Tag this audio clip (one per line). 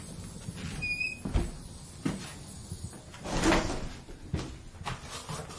close
clunk
crickets
door
female
footsteps
mail
mailbox
male
man
metal
newspaper
open
paper
porch
shoes
small-town
snail-mail
talk
tennis-shoes
traffic
tv
weather-stripping
woman
wooden-door